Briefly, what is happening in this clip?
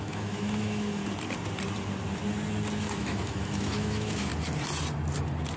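Scattered clicks and crinkles of blue painter's tape being torn off a roll and pressed onto a car's grille trim, over a faint low drone.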